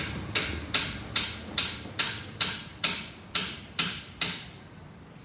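Rhythmic wooden knocking from a large hand-turned potter's wheel as it spins, about two knocks a second. The gaps slowly lengthen as the wheel slows, and the knocks stop a little past four seconds in.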